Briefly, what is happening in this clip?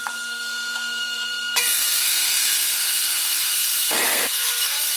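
Jobsite table saw running.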